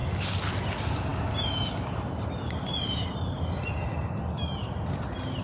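Birds calling: short, falling whistled notes about every second or so, some with a quick trill above them, over a steady low rumble. A brief rustle about half a second in.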